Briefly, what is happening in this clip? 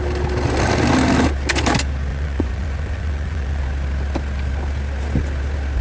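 Sewing machine stitching in several short runs, with a steady low hum underneath between them.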